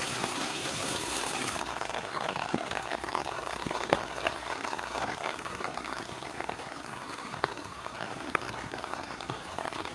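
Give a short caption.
Steady rain falling.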